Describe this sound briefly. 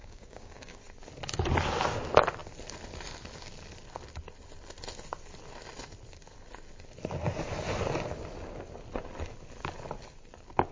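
Hands crushing and crumbling reformed gym chalk in a tub of chalk powder: continuous dry, gritty crunching and crackling of chalk lumps breaking and powder shifting.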